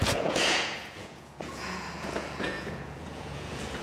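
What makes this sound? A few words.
handling noise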